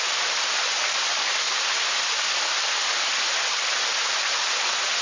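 Waterfall rushing in a steady, unbroken hiss of falling water.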